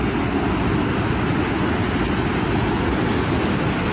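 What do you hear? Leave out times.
Steady rush of rough surf breaking on rocks below a cliff, with wind buffeting the microphone.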